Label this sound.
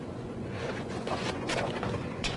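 clicks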